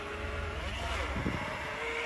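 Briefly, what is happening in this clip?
PopBabies battery-powered portable blender running steadily, its small motor and blades whirring through a strawberry, banana and milk mix. It is running on the partial charge it came with out of the box.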